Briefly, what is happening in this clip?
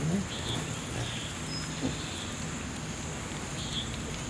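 Outdoor ambience.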